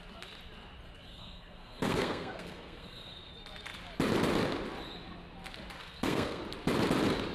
Zhongzheng Rd., Baozhong Township - Firecrackers and fireworks
Firecrackers and fireworks, Many people gathered at the intersection, Traffic sound